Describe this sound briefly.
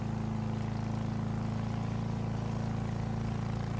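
Small motor boat's engine running steadily at cruising speed.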